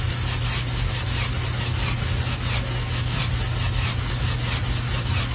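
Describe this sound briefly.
Steady, rapid rhythmic scraping from a motor-driven part of a student-built chain-reaction machine, with a low steady hum beneath it.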